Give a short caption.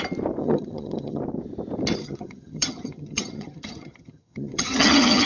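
Cordless drill with a socket being fitted onto a push mower engine's flywheel nut: clinks and knocks of metal on metal.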